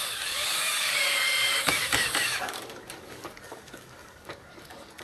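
Ryobi cordless drill whining as it drives a self-tapping screw through a conduit saddle into a wooden fence. The motor fades and stops a little under three seconds in as its battery goes flat, followed by a few faint clicks.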